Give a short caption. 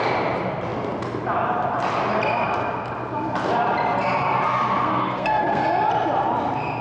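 Badminton rackets hitting a shuttlecock during a doubles rally in a large sports hall.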